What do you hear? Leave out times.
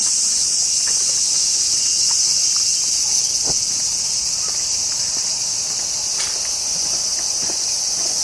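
Cicadas buzzing in a steady, high, unbroken drone.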